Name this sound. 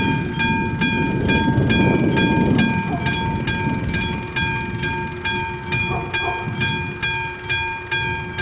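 crossing bell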